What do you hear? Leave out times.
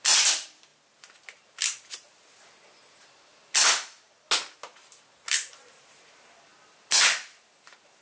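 Airsoft single-action revolver: a run of small mechanical clicks as its cylinder is handled.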